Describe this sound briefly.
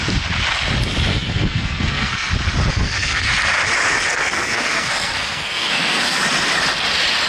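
Wind rumbling and buffeting on the action-camera microphone while skiing.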